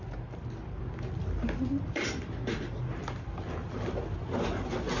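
Handling noise from a handbag being lifted and moved about: scattered soft rustles and light clicks, the sharpest about two seconds in and a few more near the end, over a low room hum.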